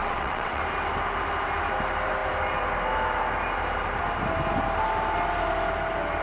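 Diesel locomotives idling: a steady mechanical rumble with faint steady tones that shift in pitch, and a sudden loud burst of hiss near the end.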